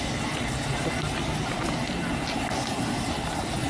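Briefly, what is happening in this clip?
Trackside background noise: a steady low rumble with scattered short clicks and faint, indistinct voices.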